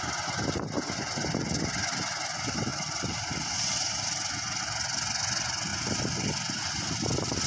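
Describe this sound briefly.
A freight train passing close by: a KAI CC 206 diesel-electric locomotive's engine runs as it pulls away, while flatcars rumble past on the rails with repeated knocks of the wheels over the track.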